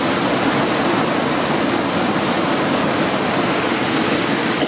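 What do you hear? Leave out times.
Waterfall plunging into a rock gorge: a loud, steady rush of falling water.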